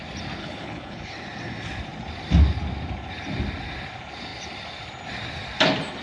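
Peterbilt garbage truck with a Labrie Automizer automated side-loader, engine running as its arm lifts a cart and dumps it into the hopper, with a sharp clank near the end as the cart reaches the top. A gust of wind bumps the microphone about two seconds in.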